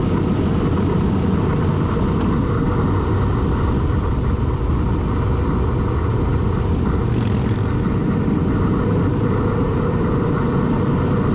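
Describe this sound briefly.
A vehicle running at speed, with steady, unbroken road and wind noise and no sharp changes.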